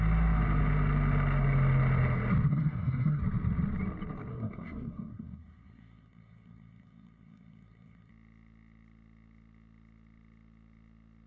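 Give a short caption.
GWS Slow Stick model plane's electric motor and propeller running at a steady, even drone, with air rushing over the onboard camera's microphone.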